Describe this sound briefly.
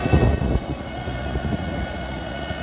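Northrop F-5 Tiger II's twin turbojet engines running on the ramp.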